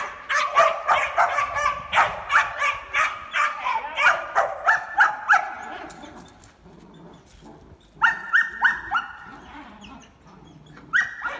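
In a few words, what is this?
dog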